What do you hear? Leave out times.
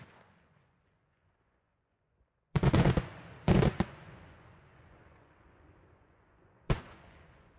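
Aerial firework shells bursting.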